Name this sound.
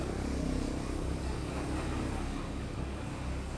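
vehicle engine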